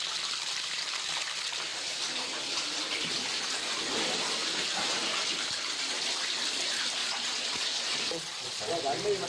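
Water gushing steadily from hoses onto a floor, an even rushing noise. A voice starts talking near the end.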